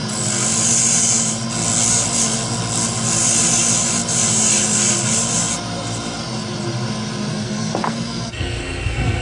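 Lathe motor humming steadily while a hand-held blade scrapes the back edge of the spinning ebonite workpiece beside its threads, a hissing scrape that stops about five and a half seconds in and leaves the motor hum.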